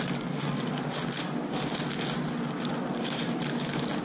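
Thin Bible pages being leafed through by hand: paper rustling and crinkling, with a scatter of small crackles.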